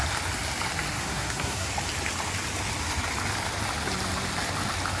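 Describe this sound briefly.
Fountain jets splashing into a stone basin: a steady rush of falling water.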